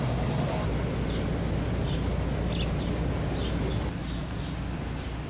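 Street ambience: a steady low hum with small birds chirping now and then; the hum shifts about four seconds in.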